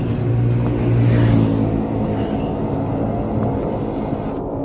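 Road traffic: a vehicle passes close by, loudest about one and a half seconds in, over a steady low hum, with motorbikes coming up the street.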